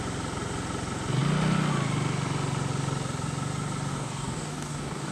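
Vehicle engine running at idle, its note rising about a second in, then holding steady and slowly easing back.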